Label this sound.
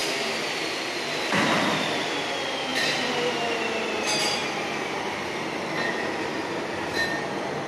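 power tool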